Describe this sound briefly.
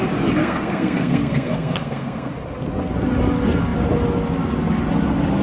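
Sports-prototype and GT race cars passing at speed, their engine notes sweeping up and down in pitch as they go by.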